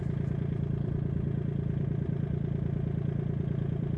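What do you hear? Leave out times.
Tractor engine running steadily at an even speed.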